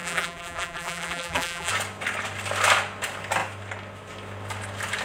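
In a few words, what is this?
knife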